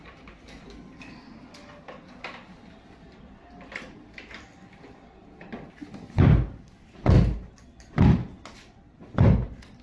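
Four heavy thumps, roughly a second apart, with lighter knocks and handling noises before them, as things are moved about while tidying a room.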